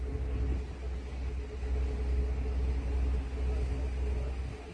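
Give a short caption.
Boat's engine running steadily, a deep low rumble with a steady hum over it, with wind on the microphone.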